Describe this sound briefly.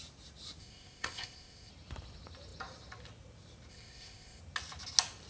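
Scattered sharp clicks and knocks at irregular intervals, about a dozen, a few of them loud.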